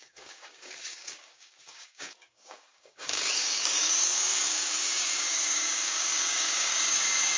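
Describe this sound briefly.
A few sharp snips and clicks of scissors cutting packing tape.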